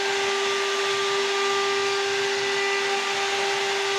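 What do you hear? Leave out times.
CNC router spindle running at a steady high pitch as the bit routes grooves into a wood-veneered door panel, with a hiss of cutting under the whine.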